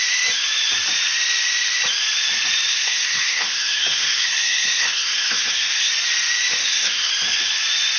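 VEX Nothing But Net robot's flywheel ball shooter spinning at speed: a steady, high hissing whine of motors and gears whose pitch drops a little each time a foam ball is fired, roughly every second and a half, with light knocks as balls are fed through.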